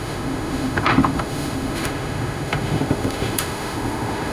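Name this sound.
rubber stamp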